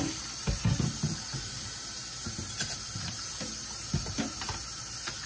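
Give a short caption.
Kitchen tap running.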